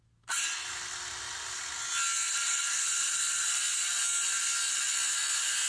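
Handheld electric circular saw cutting through a thick pressure-treated wooden post. The saw starts about half a second in, gets louder as the blade bites deeper into the wood, and cuts off abruptly near the end.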